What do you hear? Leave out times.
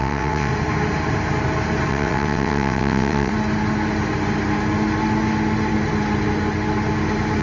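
Claas Jaguar forage harvester running at a steady working speed while it cuts and chops standing maize, its engine drone mixed with the engine of the dump truck driving alongside to take the chopped crop. The sound is steady throughout.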